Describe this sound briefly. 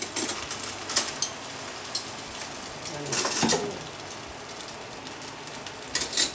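Food frying in a pan on the stove, a steady sizzle, with a few clinks and scrapes of utensils against a bowl and pan.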